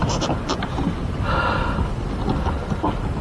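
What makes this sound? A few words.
breathing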